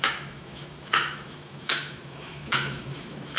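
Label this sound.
slime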